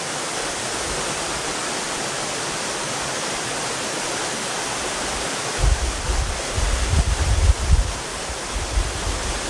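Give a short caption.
Waterfall pouring down a rock face onto boulders: a steady rushing hiss.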